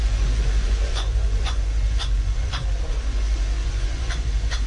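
Hammer striking a freshly cast metal tractor hub in the foundry sand: sharp metallic knocks, four about half a second apart, then two more near the end. Under them runs a steady low machine drone.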